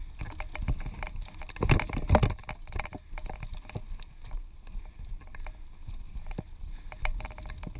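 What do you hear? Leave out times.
Mountain bike ridden over a bumpy dirt trail, heard from a camera riding on the bike or rider: wind rumbling on the microphone, with frequent knocks and rattles as the bike goes over bumps.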